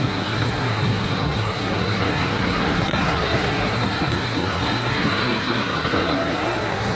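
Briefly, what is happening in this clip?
Solar Mars 100 industrial gas turbine, about 10 MW, running steadily: a loud, even noise with a steady high whine over it.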